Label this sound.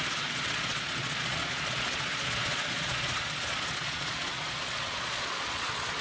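model train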